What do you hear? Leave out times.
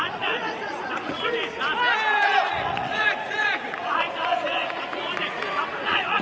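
Coaches and spectators calling out in a large hall, many voices overlapping.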